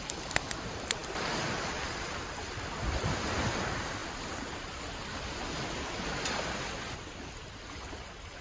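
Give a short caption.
Sea waves breaking and washing up on a sandy shore, with wind.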